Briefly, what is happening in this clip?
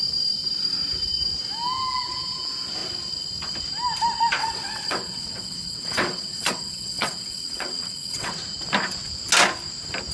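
Forest insects droning, a steady high-pitched whine throughout, with a few short whistled calls.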